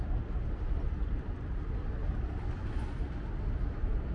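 Steady outdoor background noise: a strong, unsteady low rumble with an even hiss above it and no distinct events.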